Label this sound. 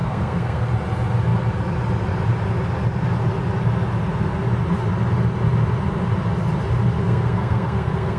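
mechanical drone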